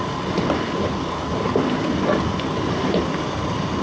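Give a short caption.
A spoon stirring thick carp roe in a steel bowl over simmering water (a steam bath), with scattered light clicks of the spoon against the bowl over a steady hiss.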